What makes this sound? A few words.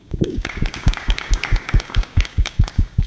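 applause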